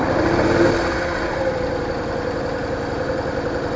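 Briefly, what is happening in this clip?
Yamaha DragStar Classic's V-twin engine idling steadily at a standstill.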